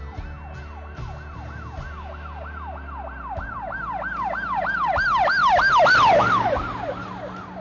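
Emergency vehicle siren cycling rapidly up and down, about three times a second, growing louder to a peak a little past halfway and then fading with its pitch dropping, like a vehicle passing by.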